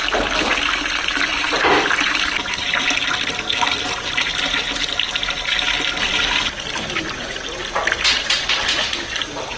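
Tap water pouring and splashing into a large stainless steel dough-mixer bowl as it fills. A sharp knock comes about one and a half seconds in, and the splashing thins about six seconds in.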